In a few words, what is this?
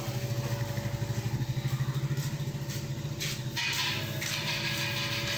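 finishing machine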